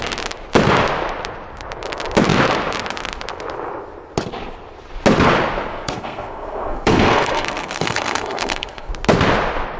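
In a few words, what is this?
firework cake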